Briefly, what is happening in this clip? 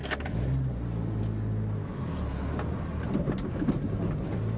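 Vehicle driving over rough, frozen farm ground, heard from inside the cab: a steady rumble of tyre and body noise with a few sharp knocks.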